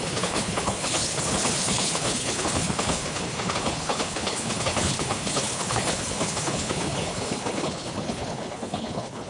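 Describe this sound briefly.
A long JR freight train of container flatcars rolling past at speed: a steady rumble and hiss with continuous wheel clatter.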